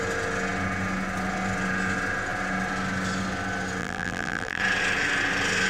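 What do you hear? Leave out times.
Single-screw snack pellet extruder running.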